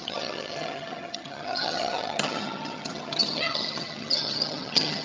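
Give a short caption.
Basketball game in a gymnasium: a basketball bouncing on the court and indistinct voices of players and spectators.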